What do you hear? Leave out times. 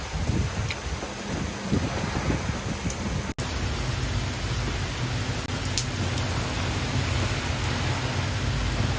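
Steady rain falling, a continuous even hiss.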